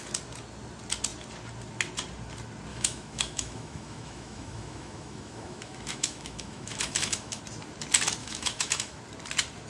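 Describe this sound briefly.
Plastic Pyraminx puzzle, a glow-in-the-dark ZQ model, being turned quickly by hand.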